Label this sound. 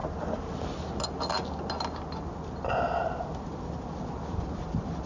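metal parts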